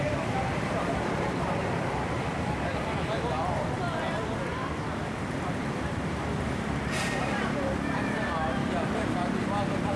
信義公園, Sanchong Dist., New Taipei City - in the Park
in the Park
Sony Hi-MD MZ-RH1 +Sony ECM-MS907
Sanchong District, New Taipei City, Taiwan, February 2012